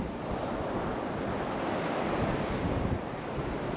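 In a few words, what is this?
ocean surf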